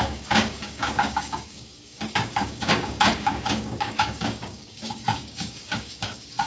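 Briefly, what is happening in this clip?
A utensil scraping and knocking against a frying pan in quick, irregular strokes as packed rice is broken up and stirred, over a steady sizzle of the rice frying in butter.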